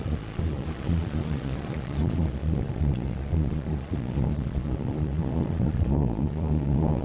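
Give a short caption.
Wind buffeting the camera's microphone outdoors: an uneven, gusting rumble that rises and falls throughout.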